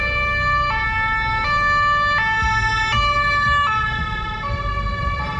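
German two-tone emergency siren (Martinshorn) on a German Red Cross vehicle, its two notes alternating about every three-quarters of a second over a low rumble. The notes sit slightly lower in pitch near the end.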